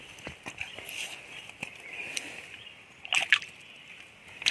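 Hands sloshing and splashing in shallow stream water while catching fish by hand, with small ticks and drips and two louder splashes, about three and a half seconds in and near the end, over a steady high hum.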